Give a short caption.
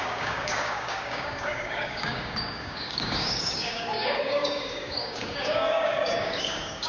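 A basketball bouncing on a gym floor during play, amid players' indistinct shouts and calls, all echoing in a large gymnasium.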